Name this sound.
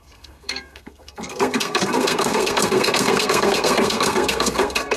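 sewing machine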